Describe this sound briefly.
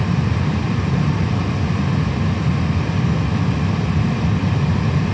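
Steady low drone inside an Airbus A320 cockpit on the ground, its engines at idle while holding short of the runway, with a faint steady whine above it.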